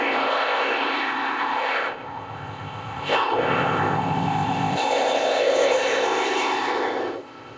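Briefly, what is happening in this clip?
Norfolk Southern SD70ACe diesel locomotive's horn sounding three long blasts as the coal train approaches, after a steady distant rumble of the oncoming train.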